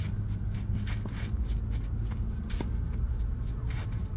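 Tennis balls struck by rackets in a rally: a few sharp pops spaced a second or more apart, over a steady low rumble.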